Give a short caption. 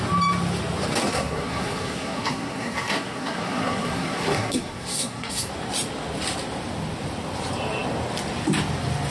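Scattered sharp knocks and clinks as a pork carcass is handled and cut with a knife on a stainless steel table, over a steady low hum.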